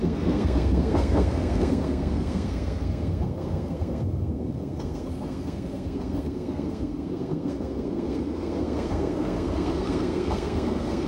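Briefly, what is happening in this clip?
Metre-gauge Montreux–Oberland Bernois electric train running along the track: a steady running noise of wheels on rail.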